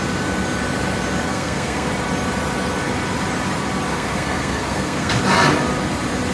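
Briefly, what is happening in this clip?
Horizontal hydraulic baler running with a steady mechanical hum.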